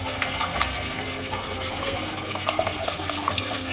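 Hand wire whisk beating eggs in a stainless steel mixing bowl: a fast, continuous run of scraping and clicking strokes against the metal.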